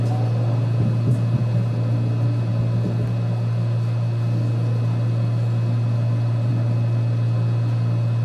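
Steady low mechanical hum, like a motor or appliance running, with a small knock about a second in.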